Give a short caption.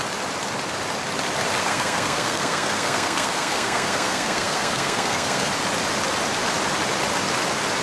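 Steady rain falling in a dense patter.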